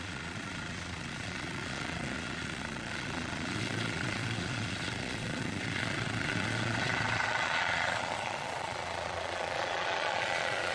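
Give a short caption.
Light helicopter's turbine engine and rotor running steadily on the ground.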